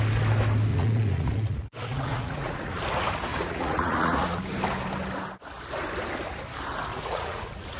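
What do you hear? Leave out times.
Small waves lapping on a gravelly lake shore.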